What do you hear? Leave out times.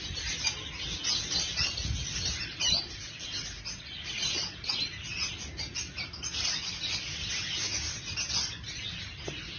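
Many small birds chirping continuously.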